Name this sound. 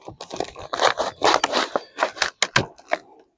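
plastic wrap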